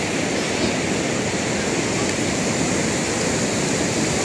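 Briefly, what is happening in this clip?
Ocean surf: waves breaking and washing up a flat sandy beach, a steady rushing noise.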